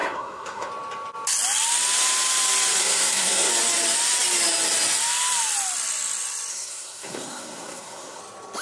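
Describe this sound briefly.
Power tools working in a shop.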